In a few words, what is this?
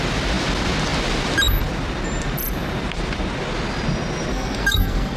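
hiss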